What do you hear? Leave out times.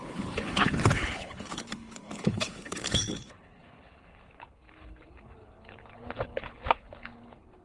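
Bass being reeled in and landed into a kayak.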